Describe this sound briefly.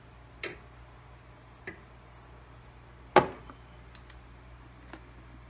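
Small metal CV joint parts knocking and clinking against the workbench as they are handled: five separate knocks.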